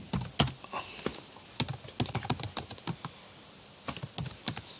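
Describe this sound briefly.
Typing on a computer keyboard: runs of quick keystrokes broken by short pauses.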